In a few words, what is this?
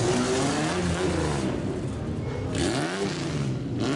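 car engine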